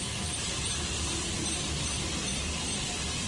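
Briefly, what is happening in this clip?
Steam locomotive and train running: a steady rumble and rush of running noise.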